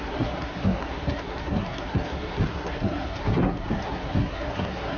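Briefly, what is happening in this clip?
Steady low rumble inside a stopped vehicle's cabin with its engine left running.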